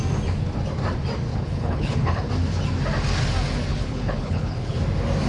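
City bus driving, heard from inside the cabin: a steady low engine and road rumble with the body and fittings rattling.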